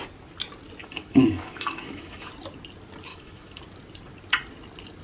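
Close-miked, wet chewing and lip smacking of a sauce-dipped boiled potato, with scattered mouth clicks. A louder wet burst comes just under one and a half seconds in and a sharp smack about four and a half seconds in.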